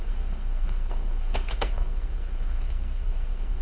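A handful of short computer keyboard and mouse clicks, spaced apart, as text is copied and pasted, over a steady low hum.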